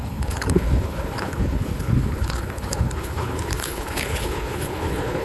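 Low rumble of wind buffeting a handheld camera's microphone while walking across a parking lot, with scattered light clicks on top.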